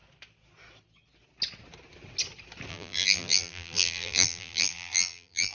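Small birds making rapid, high-pitched rasping chirps, closely packed over the last few seconds and stopping abruptly just before the end.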